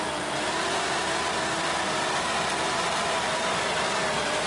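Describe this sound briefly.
Mitsubishi Pajero 4x4 crawling slowly over a rough forest track, its engine running steadily with a high whine that wavers slightly in pitch.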